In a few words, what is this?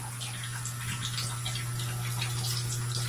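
hum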